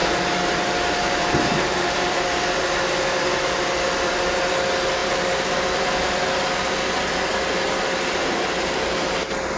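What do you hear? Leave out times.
iRobot Roomba robot vacuum running: the steady whir of its vacuum motor and brushes, carrying a few faint steady tones.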